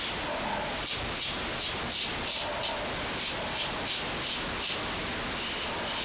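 Gillette Slimtwist double-edge safety razor with a Wilkinson Sword blade scraping through lathered stubble in short, quick strokes, about two or three a second, over a faint steady hiss.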